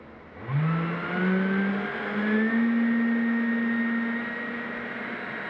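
Electric ducted fan of a 3D-printed seagull RC glider spooling up about half a second in, its whine rising in steps and then holding steady at full power, run up for a hand launch.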